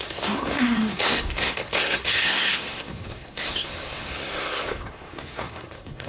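Plastic packaging and bubble wrap crinkling and rustling as a taped plastic-wrapped parcel is handled and pulled open. The sound comes in short bouts with sharp crackles, loudest in the first three seconds, then fainter.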